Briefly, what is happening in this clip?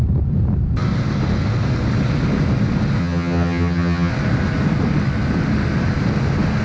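Motor scooter engine running at a steady cruise, with wind rushing over the microphone.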